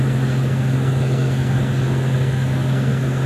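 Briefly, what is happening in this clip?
Ship's engine running under way with a steady low drone, over a rushing noise of wake water and wind.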